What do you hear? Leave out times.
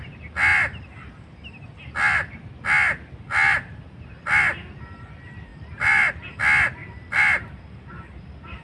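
A crow cawing over and over, harsh short caws mostly in quick runs of two to four with brief pauses between the runs.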